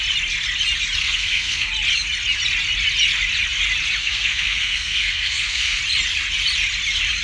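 A dense, steady chorus of many birds chirping and calling together, cutting off abruptly just before the end.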